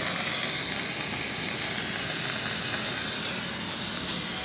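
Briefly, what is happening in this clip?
A steady hiss at an even level, with no breaks or rhythm.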